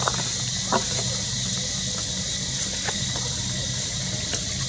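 Outdoor background of a steady high hiss over a low hum, with two short, sharp animal-like clucks or clicks about a quarter second and a second in, and a fainter one about three seconds in.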